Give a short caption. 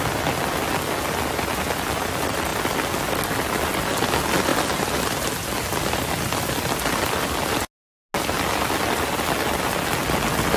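Heavy rain pouring steadily onto pond water and foliage, a dense even hiss.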